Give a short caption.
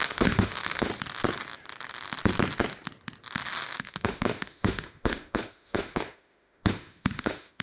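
Aerial fireworks display: a fast, irregular string of shell bursts going off one after another, with crackling between the bangs.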